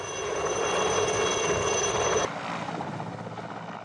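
HAL-built Alouette III helicopter in flight: its turbine whine, several steady high tones, over the rush of rotor and engine noise. About two and a half seconds in, the whine stops abruptly and a duller helicopter rush carries on.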